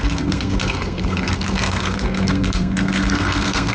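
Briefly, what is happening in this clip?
Plastic packaging of sliced cheese crinkling and crackling as a hand rummages in the package and pulls a slice out: a fast, irregular run of small clicks and rustles, over a faint low steady hum.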